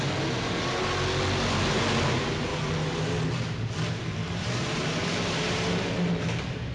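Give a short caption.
Engines of battered demolition derby cars running hard and revving as they manoeuvre on a dirt track.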